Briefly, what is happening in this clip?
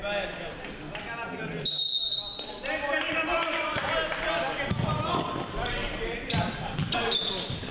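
Indoor futsal match in an echoing sports hall: players shouting to each other over the ball being kicked and knocking on the hard floor.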